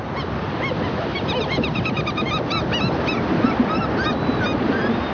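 Steady rush of surf breaking on a beach, with many short, repeated bird calls over it that grow busier partway through.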